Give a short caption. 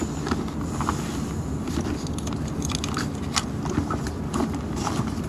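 Books and belongings being handled and packed up at a desk: scattered soft knocks, taps and rustles over a steady low room hum.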